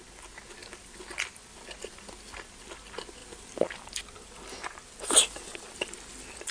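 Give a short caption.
Close-miked chewing of sauced crispy fried chicken and rice, with irregular wet clicks and crackles of the coating between the teeth.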